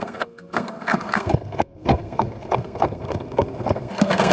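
Domestic sewing machine top-stitching slowly through a folded, pinned coat cuff, its needle going about three strokes a second. Near the end it runs faster as one louder, steady sound.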